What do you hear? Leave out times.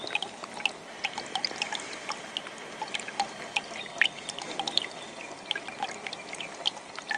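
Small snowmelt brook trickling between snowbanks, faint, with many small irregular drips and splashes.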